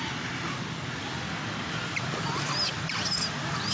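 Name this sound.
monkey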